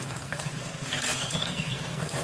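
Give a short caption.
Irregular sharp knocks and clicks over the steady rush of a small stream.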